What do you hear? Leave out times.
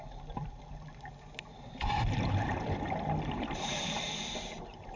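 Scuba diver breathing through a regulator underwater.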